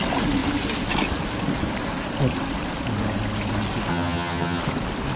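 Shallow creek running over gravel and stones: a steady rush of flowing water.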